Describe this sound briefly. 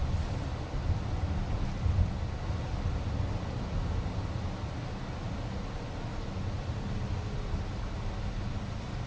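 Road and tyre noise heard inside the cabin of a moving Chrysler Pacifica minivan: a steady low rumble with small bumps.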